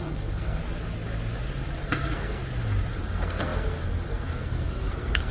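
City square street ambience: a steady low rumble with faint voices of passers-by and three sharp clicks in the second half.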